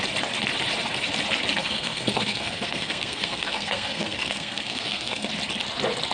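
Thick curry sauce simmering in a stainless pan, a steady crackle of small bubbles popping at its surface.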